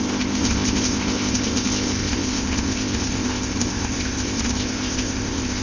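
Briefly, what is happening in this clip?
Stuffed green bell peppers sizzling and crackling as they roast in a hot oven, over a steady electric hum.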